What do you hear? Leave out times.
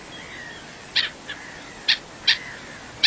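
Short, sharp bird calls, about ten of them at irregular intervals, over faint background birdsong.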